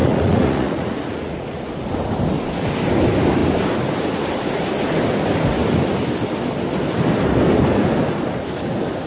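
Ocean surf with wind: waves washing in, the rush swelling and easing several times.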